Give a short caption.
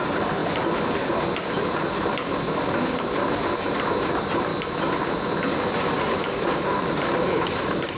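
A chain-forge power hammer: a dense, steady mechanical clatter.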